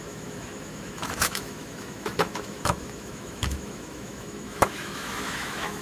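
Plastic Play-Doh cans knocking against each other and being set down on a wooden table as they are stacked: about five or six separate light knocks, then a soft scrape around five seconds in.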